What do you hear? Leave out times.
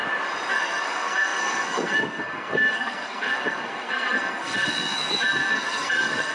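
Amtrak passenger train rolling slowly through curved yard track and switches, its wheels squealing in steady high tones over the rumble and clatter of the cars.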